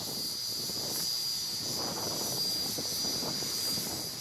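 Fighter jet engines idling with a steady high-pitched whine over a rushing hiss.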